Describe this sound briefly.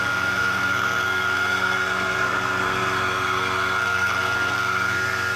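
Paramotor engine and propeller running steadily in flight, holding a constant speed with no change in pitch.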